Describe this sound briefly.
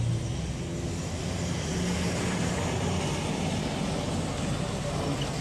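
Old Ford station wagon's engine running as the car pulls away, drives off down the street and comes back.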